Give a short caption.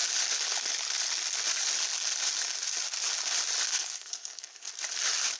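Thin plastic packaging of a pack of scouring pads crinkling as it is torn open by hand and a pad is pulled out.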